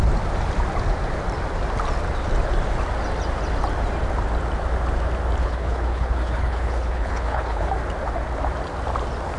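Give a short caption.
Steady rush of a fast-flowing river over a riffle, with a low rumble underneath.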